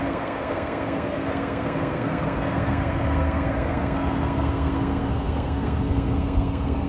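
A Ram ProMaster 3500 van's 3.6-litre V6 idling steadily with its hood open, a constant hum with no change in engine speed.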